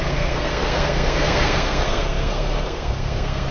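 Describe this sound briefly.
KTM 390 Adventure's single-cylinder engine running steadily at low speed over a rough dirt road.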